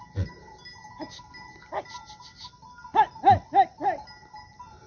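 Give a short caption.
Herd of goats on the move.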